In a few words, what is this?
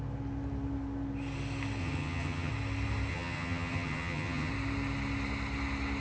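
vape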